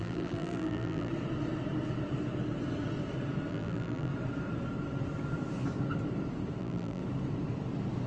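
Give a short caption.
NYC subway 4 train running through a tunnel, heard from inside the car: a steady loud rumble of wheels and motors.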